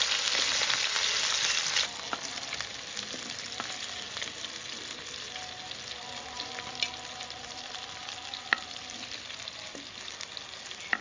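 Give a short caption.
Hilsa fish steaks sizzling as they fry in oil in a heavy black pan.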